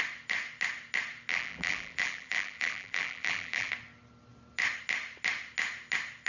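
A steady run of sharp taps or clicks, about three a second, breaking off for under a second a little past the middle before resuming.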